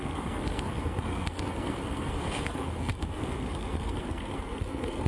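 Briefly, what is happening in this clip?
Steady rushing noise of riding a bicycle: wind on the microphone and tyres on the road.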